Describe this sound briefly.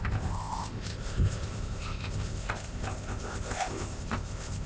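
Water jetting from a garden-hose spray nozzle and spattering across a yacht's fibreglass deck.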